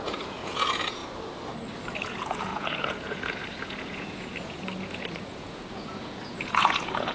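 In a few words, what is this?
cutlery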